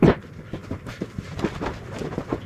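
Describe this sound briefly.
Scattered knocks, bumps and scrapes of furniture (armchairs and a small fridge) being shifted and carried about on a concrete workshop floor.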